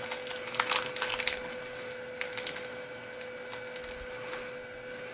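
Light crinkling and a few small clicks of small plastic hardware bags being handled, mostly in the first second and a half, then quieter, over a faint steady hum.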